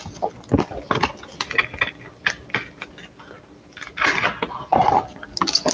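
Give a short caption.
Scattered light clicks and taps of cards and packs being handled.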